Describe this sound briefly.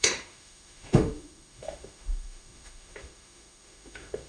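A knife cutting fresh red chili peppers on a wooden cutting board.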